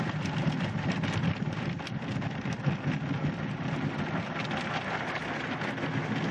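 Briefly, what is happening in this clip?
Automatic car wash heard from inside the car's cabin.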